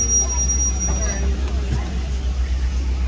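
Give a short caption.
Safari ride truck's engine running with a steady low rumble as it drives, with passengers' voices chattering around it.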